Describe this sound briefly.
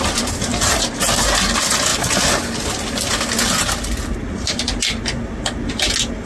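Hands laying and smoothing adhesive deck tape onto a plastic Penny board deck.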